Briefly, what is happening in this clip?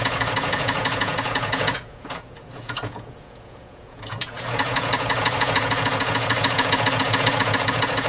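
Omega 307 sewing machine running fast and stitching through thick leather, its needle and mechanism clattering in a rapid, even rhythm over the motor hum.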